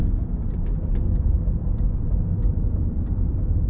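Interior noise of a 2003 BMW E39 M5 on the move: the S62 V8 running at steady revs under a low road and tyre rumble, with a few faint clicks.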